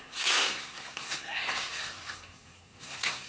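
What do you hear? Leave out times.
Corrugated cardboard box being torn open by hand: a series of short, sharp tearing and crackling sounds with rustling between.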